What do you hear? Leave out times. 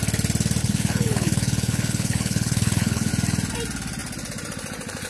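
A small engine running with a rapid, even chugging.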